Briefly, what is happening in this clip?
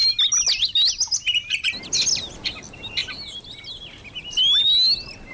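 Female oriental magpie-robin calling.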